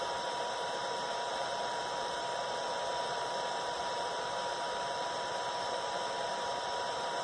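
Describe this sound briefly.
Heat gun running steadily on its low setting: an even rush of blown air with a steady whine in it.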